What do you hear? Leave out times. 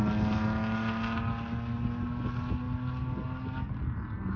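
Race car engines accelerating hard around the circuit, more than one at once. Their pitch climbs and drops back at each gear change, several times over.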